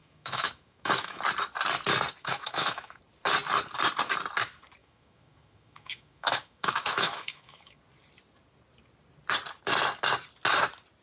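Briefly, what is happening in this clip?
Small metal cake-decorating piping tips clinking and rattling together as they are handled and sorted, in several separate bursts with short quiet gaps between them.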